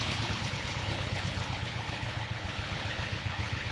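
Steady rumbling and hissing outdoor background noise, with an uneven low flutter and no distinct events.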